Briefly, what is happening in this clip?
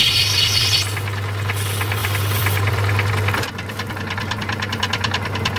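Metal lathe running with a steady motor hum and a light rattle while turning a brass bush.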